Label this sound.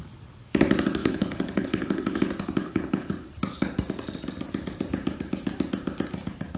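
ball drumming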